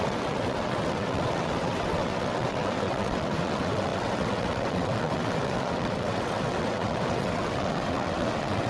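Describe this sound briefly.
Shallow creek rushing over rocks in a riffle, a steady even rush of water.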